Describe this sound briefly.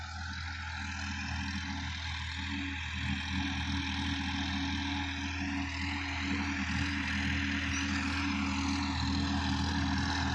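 Sonalika DI-50 RX tractor's diesel engine running steadily under load while pulling a rotary tiller through the soil.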